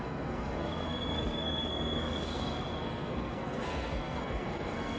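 JR Kyushu 885 series electric train rolling slowly through station points, its wheels giving a steady high-pitched squeal over the heavy rumble of the running gear. The squeal dips near the start and returns about a second in.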